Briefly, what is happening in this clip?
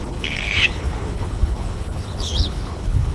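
Wild birds calling: a string of short, high calls and chirps, some sweeping up and down in pitch, over an intermittent low rumble.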